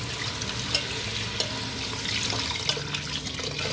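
A steady stream of water poured into a pressure cooker of browned chicken masala, splashing over the chicken and the ladle. The pouring stops abruptly at the end.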